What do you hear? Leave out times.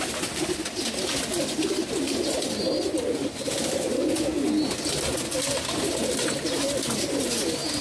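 Domestic pigeons cooing, several birds overlapping in a continuous low, wavering coo.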